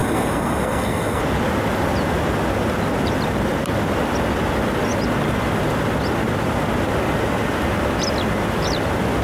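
Distant CH-47 Chinook tandem-rotor helicopter carrying a slung load, a steady low rotor-and-engine noise. A few faint high chirps are scattered through it, and a single sharp click comes about three and a half seconds in.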